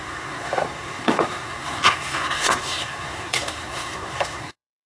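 A cardboard replacement-part box handled and turned over on a hard floor: a series of sharp knocks and scuffs, about six taps over three seconds, that cut off to silence near the end.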